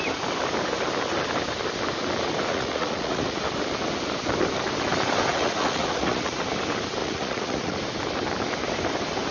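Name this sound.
ocean waves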